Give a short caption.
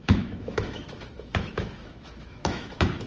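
Punches from Rival RB5 bag mitts, old-school style gloves with little padding, landing on a hanging heavy bag: sharp thuds in quick combinations of several hits, with short pauses between them.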